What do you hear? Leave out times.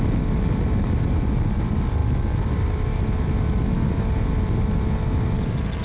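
Trophy truck engine running hard at speed, a steady engine note over heavy low rumble.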